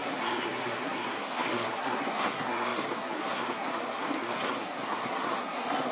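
Motor cruiser's engine running steadily as the boat cruises past on the river, a low even hum under a wash of background noise.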